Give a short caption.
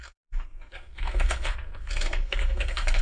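Typing on a computer keyboard.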